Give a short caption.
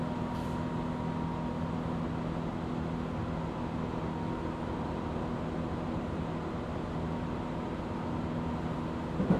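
Tobu 8000 series electric train heard from inside motor car MoHa 8270 while running: a steady motor and gear hum over wheel-on-rail noise at a fairly even speed.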